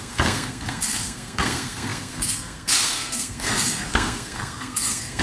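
Arcade basketball shooting machine in play: basketballs thudding against the backboard and hoop in quick succession, about ten hits at an uneven pace.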